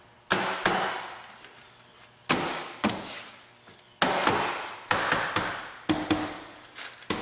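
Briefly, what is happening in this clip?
Plastic trim clips of a 1995 GMC Sonoma's interior door panel snapping into the door as the panel is pressed and struck into place by hand.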